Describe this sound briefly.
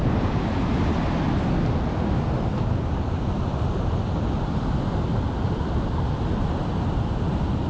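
Water rushing over a low weir and rocks below a dam spillway: a loud, steady rush.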